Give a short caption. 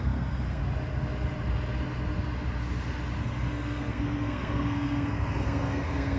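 Road traffic: vehicles, including a pickup truck, passing on a street.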